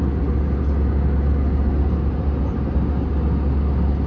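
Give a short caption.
Airliner cabin noise: the steady rumble and rush of the engines and airflow, heard from inside the cabin at a window seat.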